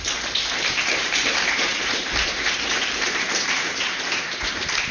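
Audience applauding: a dense clatter of many hands clapping that starts at once and begins to thin out near the end.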